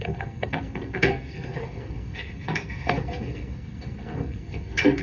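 Irregular light clicks and knocks of small parts being handled as a fuel level sender float is worked into a fuel pump assembly, with a few sharper clicks spread through.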